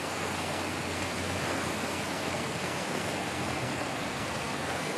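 Floodwater of an overflowing monsoon storm-water drain rushing past, a loud, steady noise of fast-moving water.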